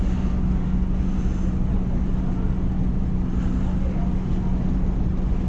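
Kanmon Kisen ferry Fukumaru's engine running, a steady low hum and rumble heard from the open upper deck with the boat still at the pier.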